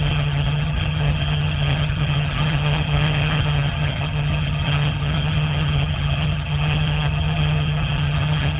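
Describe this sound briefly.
A small motorboat's engine running steadily at cruising speed as the boat travels under way.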